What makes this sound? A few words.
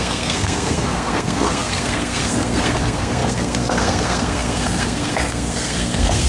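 wind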